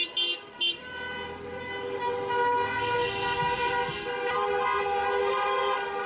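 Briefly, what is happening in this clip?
Many car horns honking together in a steady, overlapping din as a slow convoy of cars drives past: celebratory honking after a football victory.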